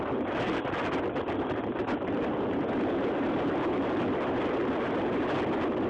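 Steady, loud rush of wind and road noise from a moving vehicle, with wind buffeting the microphone and crackling briefly about half a second in.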